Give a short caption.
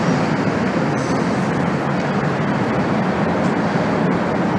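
Freight cars of a long train rolling over an elevated railroad bridge: a steady rumble of wheels on rail.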